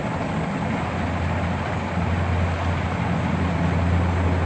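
Steady low hum over a background hiss, the hum growing stronger about two seconds in.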